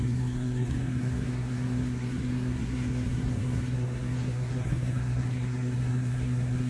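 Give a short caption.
Steady cabin drone of a small aircraft's engines in flight: an even, unbroken hum with a strong low tone and its octave above it, over rushing noise.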